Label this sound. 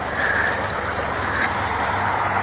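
ambience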